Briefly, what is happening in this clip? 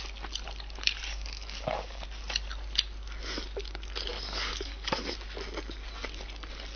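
Close-miked eating of a roast chicken: skin and meat tearing under gloved hands, aluminium foil crinkling, and biting and chewing, as a run of small crackles and clicks.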